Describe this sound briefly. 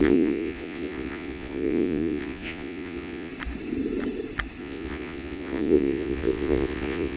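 Muffled underwater water noise picked up by a camera held below the surface.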